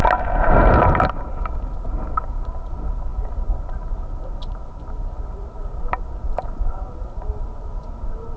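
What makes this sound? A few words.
underwater camera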